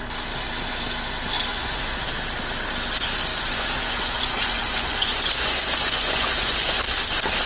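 Battered chicken pieces deep-frying in hot oil: a steady sizzle with scattered crackles that grow busier about two and a half seconds in.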